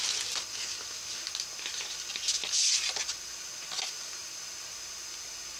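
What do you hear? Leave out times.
Cardstock pages and flaps of a handmade paper folio handled by hand: paper rustling and swishing with light taps and ticks.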